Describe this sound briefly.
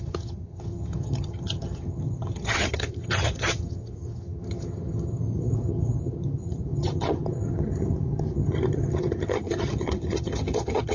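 Protective wrapping being torn and peeled by hand off a bee bait container.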